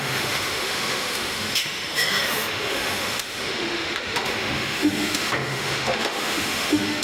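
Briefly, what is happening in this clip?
Pedestal spot welder's copper electrodes closing on a steel pan-shaped part and firing repeatedly.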